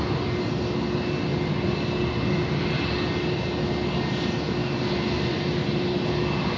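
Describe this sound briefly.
Airbus A320-232's twin IAE V2500 turbofan engines running at low taxi power as the airliner taxis, a steady drone with a constant hum that does not change.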